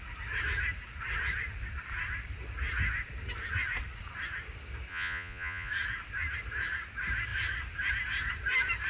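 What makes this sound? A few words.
bird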